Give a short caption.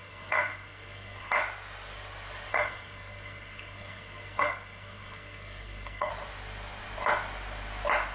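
Knife chopping on a cutting board.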